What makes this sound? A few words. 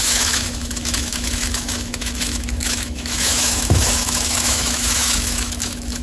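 spice shaker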